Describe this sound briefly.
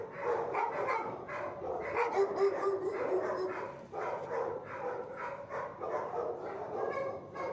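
Dogs in shelter kennels barking continuously, many barks overlapping with no break.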